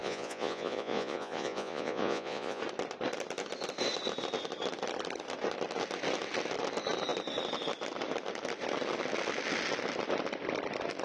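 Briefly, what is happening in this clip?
Massed fireworks and firecrackers going off all over a city at once: a dense, unbroken crackle of countless overlapping bangs and pops, with a few short whistles now and then.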